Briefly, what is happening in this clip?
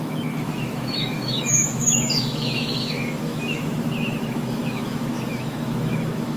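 Small birds chirping here and there over a steady low hum.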